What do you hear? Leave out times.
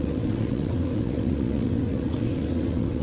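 Steady hum of a running electrical appliance, several low tones held unchanged, with a couple of faint clicks over it.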